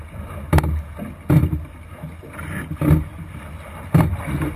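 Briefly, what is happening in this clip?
Wind and water noise aboard a Thistle sailing dinghy under way: irregular low surges as water rushes and slaps along the hull and wind buffets the microphone, with a few sharp knocks.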